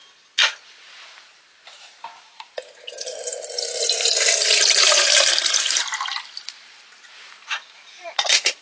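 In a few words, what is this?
water pouring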